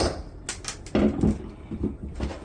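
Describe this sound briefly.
Hand tool tapping at wall anchors in a tiled wall.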